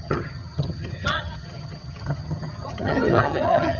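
Players calling out across a football pitch, with a few sharp knocks of the ball being kicked in the first couple of seconds and a louder shout near the end.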